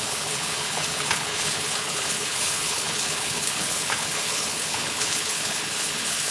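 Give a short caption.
Sesbania flowers, egg white and minced pork stir-frying in a nonstick pan, with a steady sizzle under a wooden spatula stirring and scraping. Occasional sharp clacks come from the spatula hitting the pan.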